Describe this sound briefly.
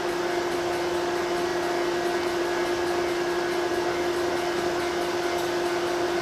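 Steady electrical hum of a Shinano Railway electric train standing at the platform: its onboard auxiliary equipment runs with one strong held tone.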